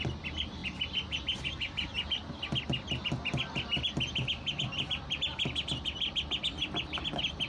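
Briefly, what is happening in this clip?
Ducklings and a chick peeping continuously.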